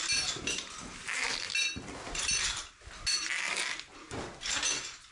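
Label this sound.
climbing gear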